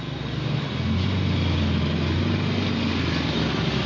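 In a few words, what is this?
vehicle engine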